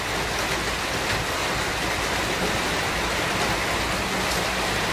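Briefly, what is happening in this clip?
Steady rain falling as an even hiss.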